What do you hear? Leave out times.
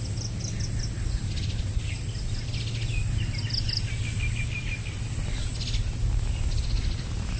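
Outdoor ambience of birds calling.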